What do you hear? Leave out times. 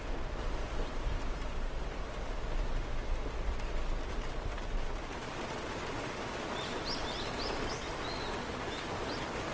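Steady rain falling on forest trees.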